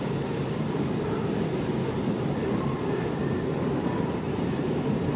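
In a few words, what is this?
freight train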